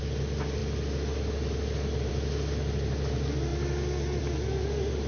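Truck-mounted borewell drilling rig running steadily while drilling: a constant engine and air-compressor drone, with water and rock cuttings being blown up out of the bore around the casing.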